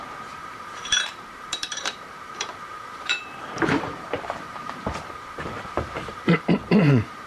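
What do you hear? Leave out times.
Scattered metal clinks and knocks, with a few short scrapes, as a cast-iron swivel-base milling vise is turned on its graduated base on the steel mill table.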